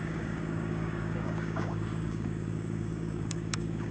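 A low, steady engine drone. Two sharp clicks close together come about three and a half seconds in.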